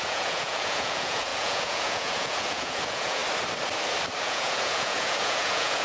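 Surf breaking and washing up onto a stony beach in a steady rush, with wind buffeting the microphone.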